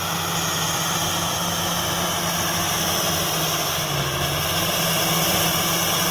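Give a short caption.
Diesel engines of a crawler bulldozer and a Komatsu hydraulic excavator running steadily at working revs, with a high whine that slowly slides down and back up in pitch.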